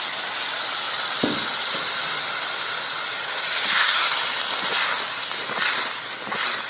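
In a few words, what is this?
sizzling food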